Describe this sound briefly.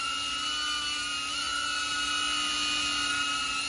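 DJI Avata FPV drone's ducted propellers whining steadily as it hovers low, the pitch wavering slightly now and then.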